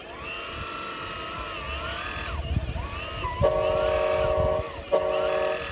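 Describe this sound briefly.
RC hydraulic excavator's hydraulic pump running with a whine that rises and falls in pitch as the boom and bucket move.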